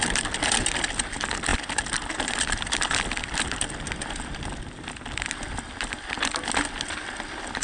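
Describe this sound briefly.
Mountain bike riding over a rough dirt and rock trail: a constant rumble with many sharp knocks and rattles from the jolting, and wind on the microphone.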